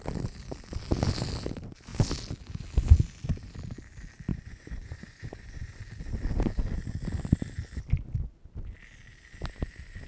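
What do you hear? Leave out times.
Aerosol can spraying thick foam in uneven spurts: a hiss with dense crackling and small pops as the foam piles up on plastic wrap.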